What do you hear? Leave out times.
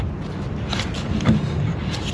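A metal scissor jack being handled and set on a wooden block: scattered light knocks and scrapes of metal on wood.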